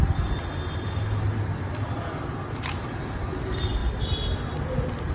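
Plastic 3x3 Rubik's cube being turned by hand: a few scattered clicks as the layers snap round, one louder about two and a half seconds in, over a low steady background rumble.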